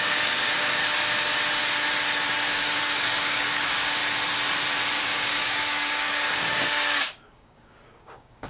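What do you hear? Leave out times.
Electric drill boring a hole into a prop mace's ball.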